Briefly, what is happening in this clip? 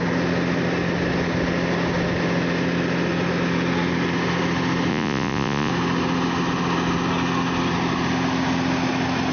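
Fire engine's engine running steadily to drive its pump during a pump test, water being pumped through hoses to a ground nozzle.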